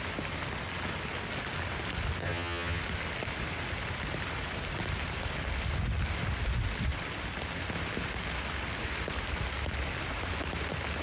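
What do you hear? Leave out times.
Rain falling on a pond's surface: a steady hiss with many sharp drop ticks, under a low rumble that rises and falls.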